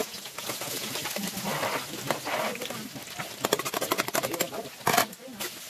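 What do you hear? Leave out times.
Chopped onion and garlic dropped into hot oil in a steel wok, sizzling at once.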